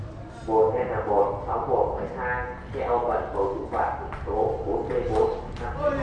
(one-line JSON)
{"title": "Little Hanoi, Libus", "date": "2008-04-10 12:42:00", "description": "Recording from the Vietnamese Market Halls SAPA in Libuš. The Little Hanoi is hidden in the outskirts, inside the industrial complex of the former nightmarish Prague Meat factory. They call the Market SAPA, inspired paradoxically by a beautiful town somewhere in the Vietnamese mountain range near the Chinese border.", "latitude": "50.00", "longitude": "14.47", "altitude": "295", "timezone": "Europe/Prague"}